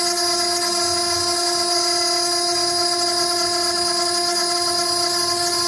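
CNC router spindle milling a circle in an 8 mm aluminium plate: a loud, steady whine with a high hiss from the cut.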